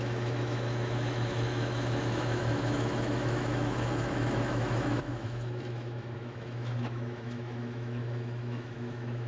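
Drill press running, its bit cutting into a purpleheart wood knife handle with a steady motor hum. About five seconds in, the cutting noise stops suddenly while the motor hum carries on, with a few light clicks as the vise is handled.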